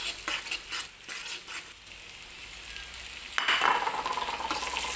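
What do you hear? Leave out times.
Butter, garlic and ginger sizzling in a hot pan while a metal spatula scrapes and stirs, with frequent small clicks of metal on the pan.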